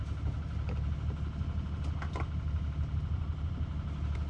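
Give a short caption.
Sailing yacht under way in a rough sea: a steady low drone.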